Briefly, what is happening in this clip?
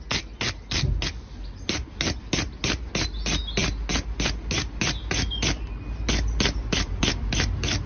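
Wire brush scrubbing a carbon-fouled Lodge C3 spark plug.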